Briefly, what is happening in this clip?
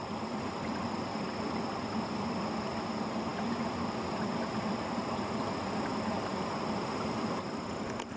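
Steady rush of running water, with a steady high-pitched insect drone above it.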